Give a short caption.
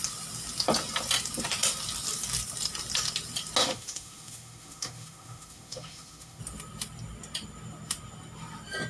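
Hot oil sizzling and crackling with sharp pops as browned breaded chicken pieces finish deep-frying and are lifted out.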